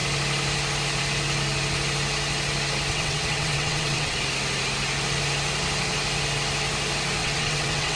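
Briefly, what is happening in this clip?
Toyota Echo's 1.5-litre four-cylinder engine idling steadily, with a strong, even hiss like rushing air over the engine hum. The owner cannot place the hiss and doubts that the intake alone could be that loud.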